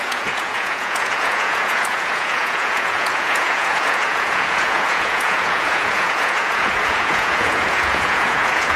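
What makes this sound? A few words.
audience applause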